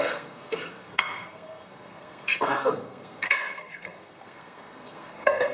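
A metal spoon clinking and knocking against the blender jar and dishes while ingredients are spooned in. It comes as a handful of separate sharp clinks, some ringing briefly, spread through with short gaps between.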